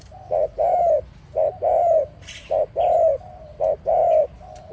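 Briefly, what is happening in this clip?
Spotted dove cooing.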